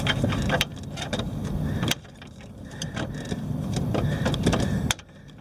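Close rubbing and rustling of hands working next to the microphone, with a few sharp metallic clicks, as a bolt at the fork is worked by hand to start its thread. The noise drops off suddenly twice.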